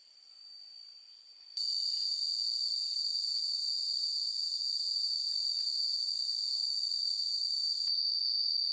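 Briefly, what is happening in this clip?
A steady, high-pitched insect chorus drone.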